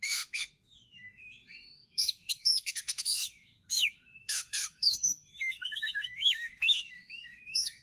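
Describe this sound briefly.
Male Oriental magpie-robin singing: loud bursts of rapid, varied high notes and whistles, broken by short pauses.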